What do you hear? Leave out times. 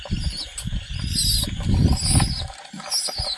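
A flock of domestic pigeons crowding over scattered grain.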